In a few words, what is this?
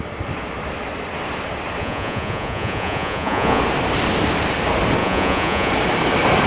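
train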